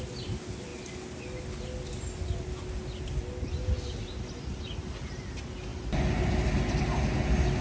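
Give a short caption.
Outdoor ambience: birds chirping over a low rumble.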